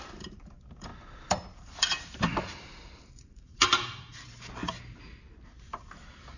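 Hand tools and parts clinking and knocking in a few sharp strikes while work is done on the car, with a short low hum for about a second midway.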